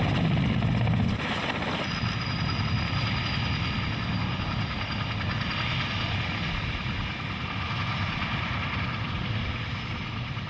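Mil Mi-8 helicopter's turbine engines and main rotor running on the ground after landing: a loud, low rotor beat that drops abruptly about a second in to a steadier, quieter running sound, easing slightly near the end.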